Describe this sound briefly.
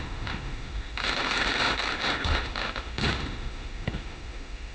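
Aerial firework shells bursting overhead: over a dozen sharp bangs at irregular intervals, some coming in quick pairs.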